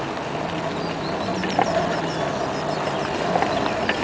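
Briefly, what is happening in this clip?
Outdoor ambience.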